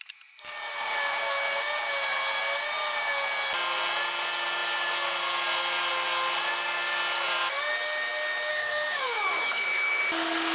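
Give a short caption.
Workshop sounds.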